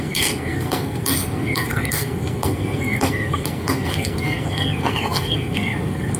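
Sharp irregular clicks of a metal fork against a plate as noodles are picked up, with short falling bird chirps repeating in the background.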